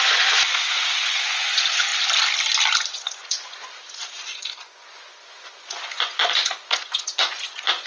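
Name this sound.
frying pot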